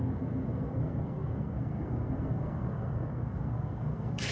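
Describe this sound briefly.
Steady low rumble of a car heard from inside the cabin.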